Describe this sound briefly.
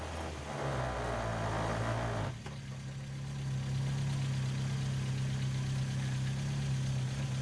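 Formula Ford single-seater's engine running at low revs as the car creeps along.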